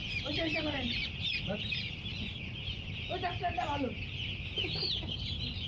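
A flock of hundreds of young chicks peeping constantly, a dense chorus of short, high chirps.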